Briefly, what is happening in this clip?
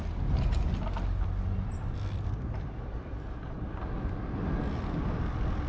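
Motorcycle engine running at low road speed, its note rising and falling a little, with wind rumble on the microphone.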